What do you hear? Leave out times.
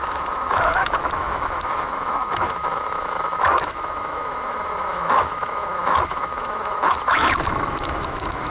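Electric RC car with a brushless motor: a steady high whine while it sits still.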